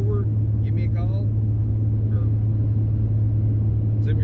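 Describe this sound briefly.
Steady low drone of a semi truck's diesel engine and road noise heard inside the cab, with a man's voice talking on and off over it.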